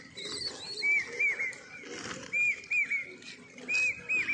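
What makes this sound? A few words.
animal call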